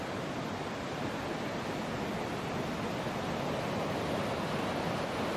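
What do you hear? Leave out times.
Ocean surf breaking on a beach.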